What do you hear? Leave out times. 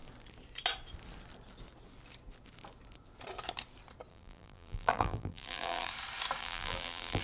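A few light knocks and clicks over a quiet pan.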